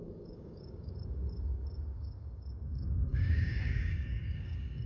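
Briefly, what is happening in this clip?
Crickets chirping in an even rhythm, with a steady high trill, over a low droning background.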